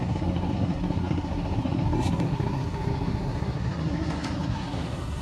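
Single-cylinder diesel engine of a two-wheel walking tractor (power tiller) running steadily with a fast, even putter as it pulls a loaded trailer, growing a little fainter near the end.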